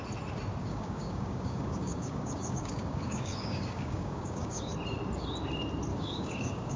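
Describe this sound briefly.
A roosting flock of long-tailed tits giving frequent short, high, thin calls, faint over a steady low background rumble.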